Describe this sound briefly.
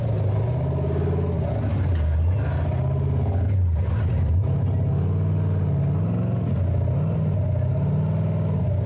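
Big-block V8 engine of a custom S-10 cab rock buggy revving up and down over and over as it crawls up rock ledges.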